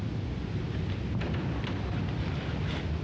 St. Sebastian, Ackerstraße, Berlin, Deutschland - St. Sebastian church, Ackerstraße, Berlin - Waiting for the mass
St. Sebastian church, Ackerstraße, Berlin - Waiting for the mass.
[I used an MD recorder with binaural microphones Soundman OKM II AVPOP A3]
Deutschland, European Union, 10 January 2006, ~17:00